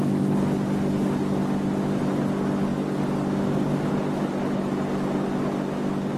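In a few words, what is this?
motorboat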